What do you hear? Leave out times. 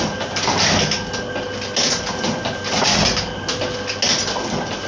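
Fifty-year-old platen letterpress.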